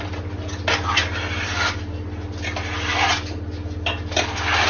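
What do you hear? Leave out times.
Baking paper rustling and crinkling as it is unrolled and handled over a round metal baking pan.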